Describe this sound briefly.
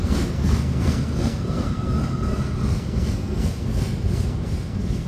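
Freight cars of a loaded CN train rolling past on a grade, covered hoppers and boxcars, with a steady low rumble.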